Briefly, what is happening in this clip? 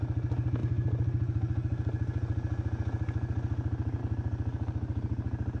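Suzuki Ozark ATV's single-cylinder four-stroke engine running at a steady, even speed on a dirt trail ride, with a few light knocks from the machine over bumps.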